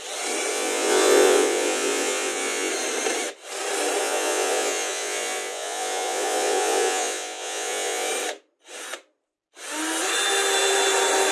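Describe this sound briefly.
A cordless drill runs a hole saw through plywood in a long cut, with several brief stops.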